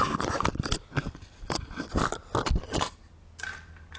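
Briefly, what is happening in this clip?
Phone being handled and turned around.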